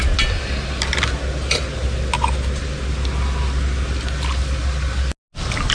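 A spoon stirring a thick shrimp-paste (mắm ruốc) sauce in a bowl: scattered light clicks and scraping over a steady low rumble.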